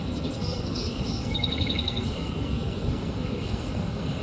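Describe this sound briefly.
Steady static-like hum of water running through the dam below.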